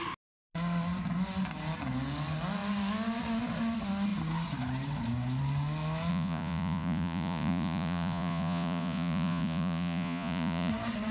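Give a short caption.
Drift cars' engines revving up and down as they slide, with tyres squealing and skidding.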